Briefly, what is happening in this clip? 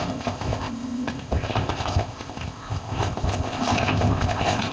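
Small items and plastic packaging being handled and unwrapped close to the microphone.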